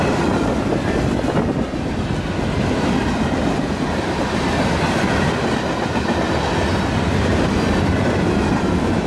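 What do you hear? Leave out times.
Freight cars of a Florida East Coast Railway train rolling past at close range: a loud, steady noise of steel wheels on rail that carries on without a break.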